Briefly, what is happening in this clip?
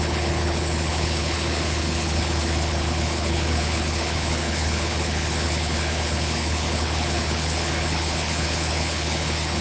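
Large band sawmill running steadily as it saws a trembesi (rain tree) log into a slab: a loud, even mechanical drone with a deep hum that holds unchanged throughout.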